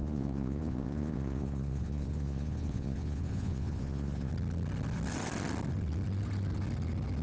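Drag-race cars' engines running at the starting line, a steady low rumble, with a short louder burst of noise about five seconds in.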